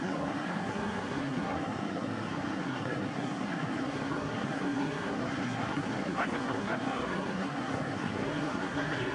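Steady low engine drone from idling emergency vehicles, with indistinct voices in the background.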